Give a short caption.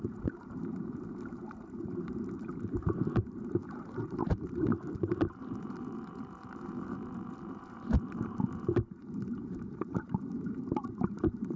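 Muffled underwater sound: a steady low wash of moving water with many scattered sharp clicks and crackles.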